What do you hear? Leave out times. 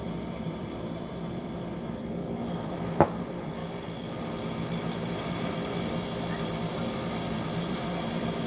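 Window air conditioner running with a steady hum.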